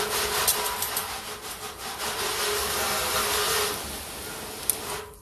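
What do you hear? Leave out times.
Water from a garden-hose spray nozzle hitting a painted car fender panel.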